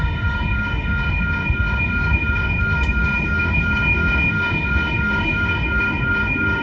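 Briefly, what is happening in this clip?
Railroad grade-crossing warning bell ringing steadily over a low rumble.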